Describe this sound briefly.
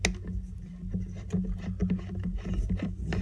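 Small stainless-steel vape tank parts being handled and screwed together.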